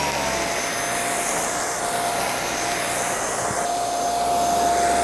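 Boreas handheld mattress vacuum switching on, its motor spinning up within a fraction of a second to a steady high whine over a rushing airflow, then running steadily.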